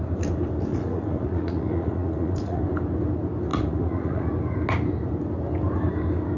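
Sharp, crisp clicks and snaps, a handful spread out with the strongest about four and a half seconds in, as a piece of Severski edible chalk is bitten close to the microphone. A faint steady hum runs underneath.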